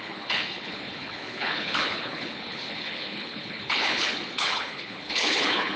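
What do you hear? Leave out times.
Turntable pallet stretch-wrapping machine running as it wraps a load in stretch film.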